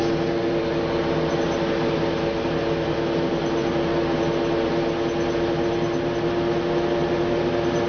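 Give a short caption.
Inside the cabin of a 2010 Gillig Low Floor bus under way: the Cummins ISL diesel engine and Allison B400R transmission give a steady drone with held tones.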